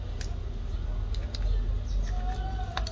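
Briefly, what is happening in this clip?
Light clicks and small scrapes of a thin metal pry tool and fingertips working along a phone's bare metal midframe.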